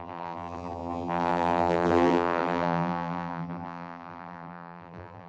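Porsche Panamera 4 E-Hybrid Sport Turismo driving past: the engine and tyre noise builds to a peak a little under two seconds in, then fades away, its low hum dropping in pitch as it passes.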